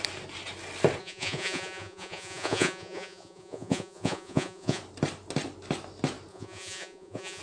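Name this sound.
spoon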